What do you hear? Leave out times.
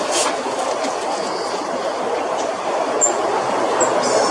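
Scattered short, high bird chirps over a steady rushing background noise.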